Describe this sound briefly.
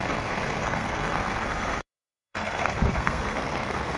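Heavy rain falling steadily on flooded streets, a dense even hiss.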